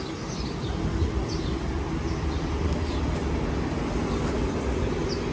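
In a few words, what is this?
street traffic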